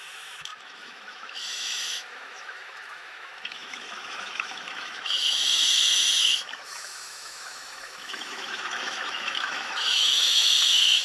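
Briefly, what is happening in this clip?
Open-circuit scuba regulator breathing underwater: a softer hiss on each inhalation.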